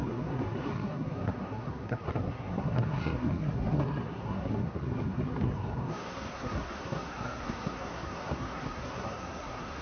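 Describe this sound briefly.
Wind buffeting the microphone over a low engine and sea rumble, recorded on the move aboard a ship or aircraft.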